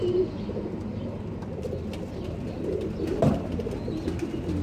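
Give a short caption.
Domestic pigeons cooing over and over in a low warble.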